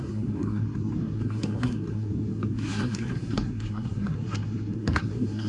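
Steady low hum of a boat's motor running, with a few light knocks through it.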